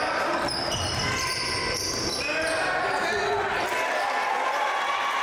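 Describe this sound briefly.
Basketball being dribbled on a hardwood gym floor, with a steady mix of player and spectator voices, all echoing in a large gym.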